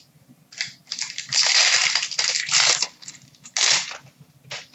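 Rustling and crinkling of trading cards and their pack wrapper being handled. It comes in a cluster of bursts over about two seconds, then one more sharp rustle just before the four-second mark.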